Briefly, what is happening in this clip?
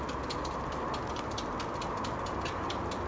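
Bicycle riding along a road: a steady rush of tyre and wind noise.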